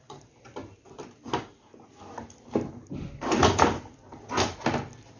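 Knocks and clatter of a metal-backed LCD panel being handled and set down onto the open TV chassis, the loudest run of knocks about three and a half seconds in.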